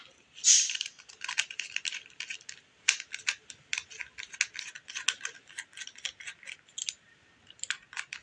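Small precision screwdriver loosening the tiny screws on the plastic clamp mount of a BT-12 Bluetooth helmet headset: quick, irregular light clicks and scratches, with a louder scrape about half a second in.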